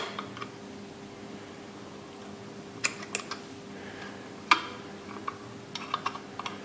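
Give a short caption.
Scattered light clicks and taps of a plastic oil can's nozzle and fingers against a small brass-and-tinplate toy steam engine as it is oiled.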